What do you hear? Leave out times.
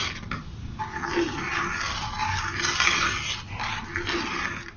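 A steel ladle stirring and scraping thin besan kadhi around a metal kadai, faint and irregular, as the gravy is kept moving so no lumps form.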